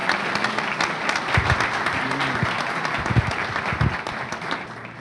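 Audience applauding in a hall, a dense patter of many hands clapping that thins and dies away near the end.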